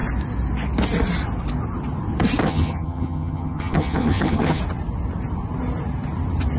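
Boxing gloves smacking on gloves and body in short sparring combinations: two quick pairs of sharp slaps about a second apart, then a faster burst of four near the middle, over a steady low background rumble.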